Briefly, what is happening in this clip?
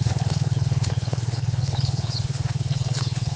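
Outdoor field ambience: a steady low rumble, with short high-pitched chirps scattered throughout.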